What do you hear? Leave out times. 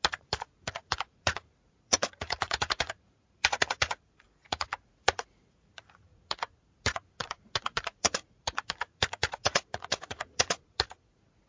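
Black Sharpie marker strokes on paper, sped up into a rapid, irregular run of clicks and scratches in bursts with short pauses.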